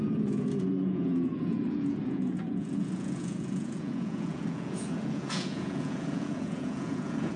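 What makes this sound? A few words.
bus engine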